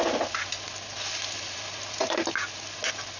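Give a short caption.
Hot oil on very high heat sizzling steadily as spoonfuls of saltfish fritter batter fry in a deep pot.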